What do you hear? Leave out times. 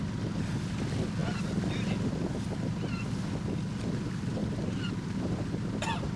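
A sailboat's engine running steadily under power: an even low drone. Water washes along the hull and wind buffets the microphone.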